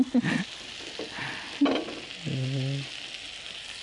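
Oil sizzling steadily in a frying pan, with a single sharp clink about two seconds in.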